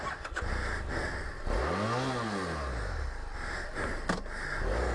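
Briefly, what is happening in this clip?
BMW F650GS motorcycle engine revved hard again and again, the pitch climbing and falling with each blip of the throttle.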